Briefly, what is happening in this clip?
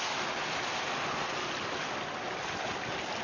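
Water rushing and splashing past the hull of a small motorboat under way on a canal, with wind buffeting the microphone.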